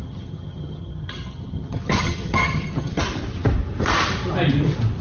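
Badminton rackets striking a shuttlecock in a rally: a run of sharp smacks starting about two seconds in, the loudest about four seconds in, with players' brief calls between them.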